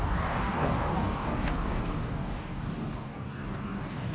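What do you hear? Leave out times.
Motorcycle running while being ridden, with wind rumble on the microphone.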